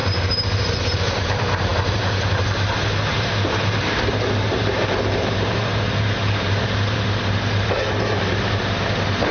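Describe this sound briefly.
Demolition excavators, a Cat 329E LN among them, working with their diesel engines running steadily under a continuous grinding and scraping of concrete and steel debris.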